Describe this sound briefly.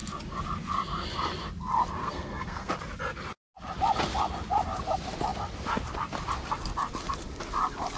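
A vizsla panting hard and fast as it pulls ahead on a leash.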